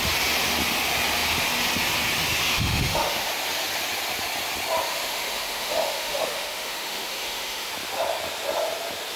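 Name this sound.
water leak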